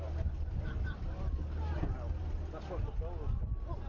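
Low, steady engine rumble of a late-1940s American coupe rolling slowly past at low speed, with people talking in the background.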